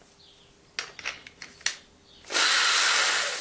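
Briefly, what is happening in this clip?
Short bursts and handling noises.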